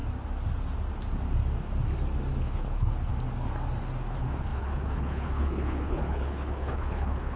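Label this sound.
traffic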